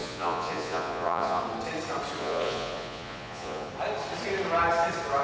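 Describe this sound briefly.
Many people talking at once in a large, echoing gym hall, with a few sharp knocks among the voices.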